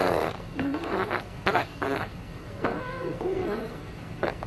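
Infant cooing and babbling in short, broken sounds, with a few sharp little clicks from the mouth.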